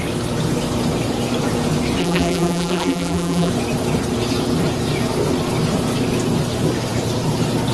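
Aquarium water trickling and splashing steadily, the circulating flow of the tank's filtration, over a faint low steady hum.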